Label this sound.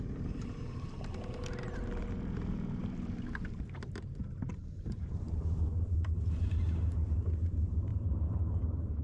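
outboard motor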